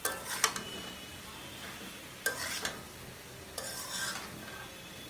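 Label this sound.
spatula in pan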